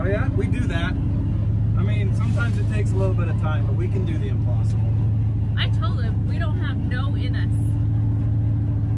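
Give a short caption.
Heavy off-road wrecker truck's engine heard from inside the cab, running hard and steady as it climbs out.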